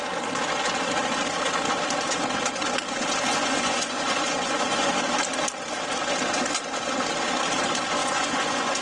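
Heavy rain pelting a vehicle's roof and glass over the steady hum of its idling engine, with a few sharp clicks of small hailstones striking the body.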